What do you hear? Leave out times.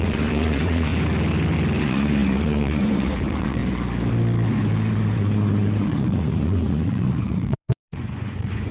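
Renault 5 GT Turbo's turbocharged four-cylinder engine running loud at the tailpipe of a 2.5-inch Barth exhaust with one full-flow silencer, mostly idling, with the engine speed rising and falling a few times.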